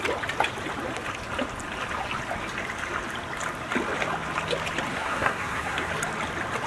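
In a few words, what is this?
water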